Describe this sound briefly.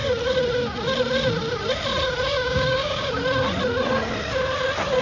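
Drive of a scale RC Mercedes-Benz Actros 4x4 tipper truck whining as it crawls along under load, the pitch rising and falling with the throttle.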